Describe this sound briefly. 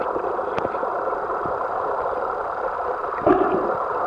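Underwater lake ambience heard through a submerged camera.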